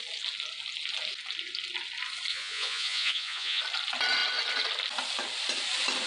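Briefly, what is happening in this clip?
Masala frying in hot oil in a metal kadhai.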